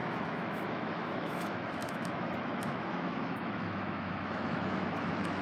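Steady outdoor background noise with a low traffic-like hum, and a few faint clicks scattered through it.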